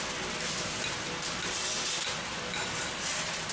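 Knife and fork cutting through a grilled cevapcici on a ceramic plate: scattered light scrapes and clicks of the cutlery against the plate, a little louder around the middle, over a steady hiss.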